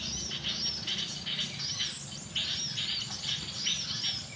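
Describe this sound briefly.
Small birds chirping rapidly and without pause, a dense stream of short high chirps.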